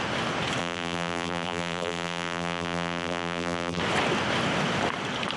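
Steady rush of a fast-flowing river, with a few faint clicks, two of them stronger near the end.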